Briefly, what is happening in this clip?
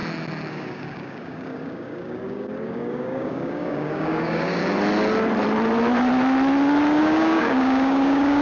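Racing motorcycle engine heard from onboard, with wind rushing past: the revs and level fall under braking into a corner.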